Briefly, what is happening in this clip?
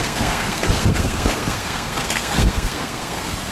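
Severe storm wind blowing hard with driving rain, a steady rushing hiss. Irregular gusts buffet the microphone in low rumbling jolts.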